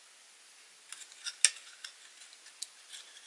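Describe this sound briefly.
Scattered light clicks and small scrapes of small metal and plastic parts being handled, as a carbon brush is refitted into the Agidel electric shaver's motor and its holding spring is worked back into place.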